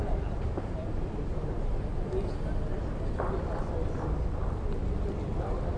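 Steady low rumble of indoor hall noise with faint, indistinct murmured voices in the background.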